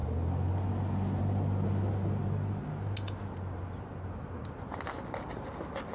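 A low, steady motor hum, loudest in the first half and fading out after about four seconds, with a sharp double click about three seconds in and a scatter of light ticks near the end.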